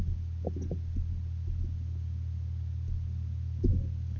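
Computer keyboard keystrokes: a few scattered key presses, then a quicker run of them near the end, over a steady low electrical hum on the microphone.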